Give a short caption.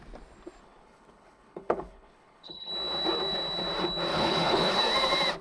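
Cordless drill with a step bit enlarging a hole in a plastic barrel.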